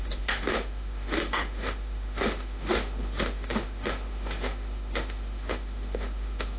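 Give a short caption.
Close-up crunching of hard white chalk being bitten and chewed.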